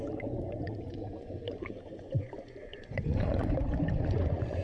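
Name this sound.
scuba bubbles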